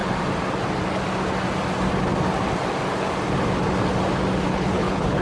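The ferry Sunflower Satsuma's machinery running with a steady low hum as the ship pulls away from its berth, under a haze of wind noise on the microphone.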